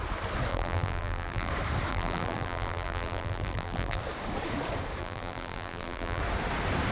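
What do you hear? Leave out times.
Small waves washing and fizzing over the shallow shoreline around a wader's feet, with wind rumbling on the microphone.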